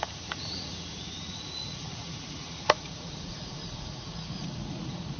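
Steady, high-pitched chorus of insects, with a single faint sharp click about halfway through.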